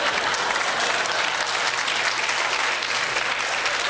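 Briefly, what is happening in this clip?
Studio audience applauding, with laughter mixed into the clapping.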